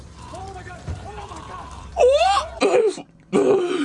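A man's loud wordless exclamations of shock, with sweeping pitch, starting about halfway through and again near the end. Before them there are quieter voices over a low rumble, which stops shortly after the first exclamation.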